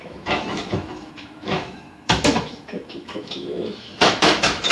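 Clanks and scrapes of a metal baking sheet being pulled off the oven rack and set down on the electric stove's coil burners. There is one knock about two seconds in and a louder cluster of clatters about four seconds in.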